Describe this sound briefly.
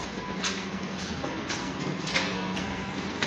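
Indistinct voices and footsteps over a steady background rumble in an airport boarding bridge, with irregular clicks and knocks throughout.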